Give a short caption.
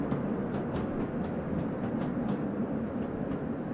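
Miniature train rolling along its track with a steady rumble and sharp rail clicks, running through a small wooden shed.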